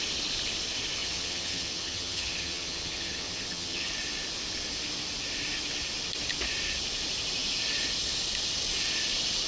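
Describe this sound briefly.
Steady high buzzing chorus of insects in summer woodland.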